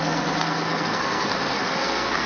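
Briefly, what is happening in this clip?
Pickup truck engine running at low speed as the truck tows a boat trailer slowly past, a steady hum.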